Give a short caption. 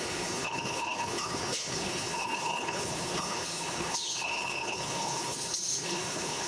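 Automatic circular saw cutting steel tube.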